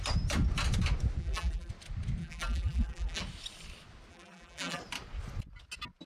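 Handling noise from gloved hands working a nylon starter rope for a chainsaw's recoil starter: scattered clicks and light knocks with some rustling, and a low rumble in the first couple of seconds. The clicks thin out and grow faint near the end.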